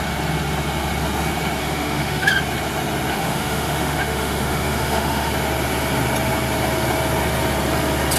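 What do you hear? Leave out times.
Caterpillar D5K crawler dozer's four-cylinder diesel engine running steadily under load as the dozer pushes soil, with short squeaks and clanks from its steel tracks now and then.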